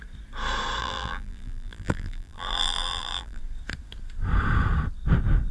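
Two soft breaths close to a dummy-head binaural microphone, each about a second long, then low rumbling and rustling from about four seconds in.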